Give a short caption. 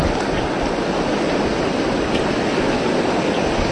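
Fast-flowing river water rushing past in a steady, even stream.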